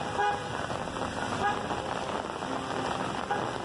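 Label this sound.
car horn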